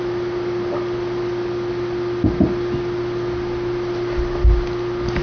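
A steady electrical hum with a single tone, and a few soft knocks: two close together about halfway through, a heavier low thump a little later, and faint clicks near the end.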